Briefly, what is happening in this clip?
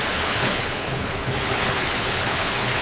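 Steady rushing, hissing noise of a recirculating-water fish tank system, with water running through the tanks and plumbing.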